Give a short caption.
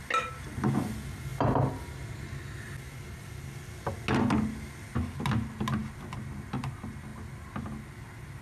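Cooking crepes: a steady hiss from the pan on the gas burner, with scattered knocks and clinks of the ladle and pan.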